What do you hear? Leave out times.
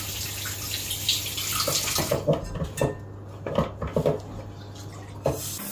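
Kitchen tap running into a stainless steel sink while pots and a non-stick frying pan are washed by hand, with scattered knocks and clinks of the pans against the sink.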